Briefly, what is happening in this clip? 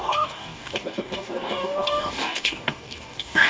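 Farm poultry calling.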